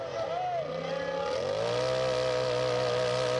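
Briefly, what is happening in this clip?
Rock bouncer buggy's engine revving hard on a steep dirt hill climb.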